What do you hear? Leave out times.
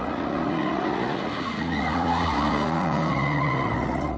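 Pickup truck doing donuts on wet pavement.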